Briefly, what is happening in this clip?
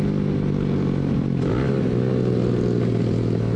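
Kawasaki Z125 Pro's 125cc single-cylinder engine running under way, its pitch climbing steadily.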